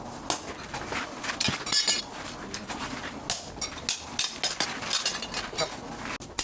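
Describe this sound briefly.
Hand hammer striking a red-hot leaf-spring-steel knife blade and a hand punch on a steel post anvil, driving a hole through the blade. The blows come in quick clusters with ringing metallic clinks.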